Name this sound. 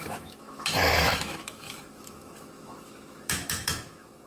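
ladle stirring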